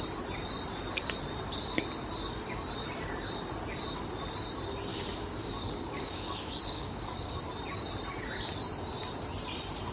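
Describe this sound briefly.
Insects, likely crickets, chirring in a steady high trill throughout, with a few short bird chirps scattered through it.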